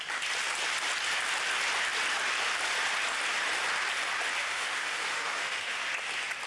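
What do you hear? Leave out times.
Applause from a seated group of students clapping.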